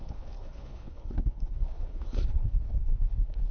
Soundscapes > Nature
20250312 Parcdecollserola Lake Birds Dogs Quiet Chill GreatTit
Chill, Lake, Birds, Dogs, ParcCollserola, Quiet, GreatTit